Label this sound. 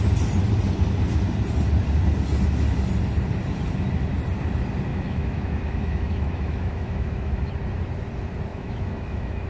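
freight train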